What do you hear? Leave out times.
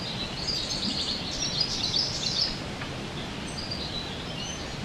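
Small birds chirping and calling in repeated short clusters of high notes over a faint, steady background rush of open-air ambience.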